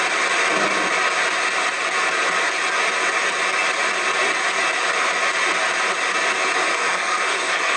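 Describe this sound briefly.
PSB-7 spirit box radio in reverse sweep through stereo speakers, giving a steady hiss of radio static.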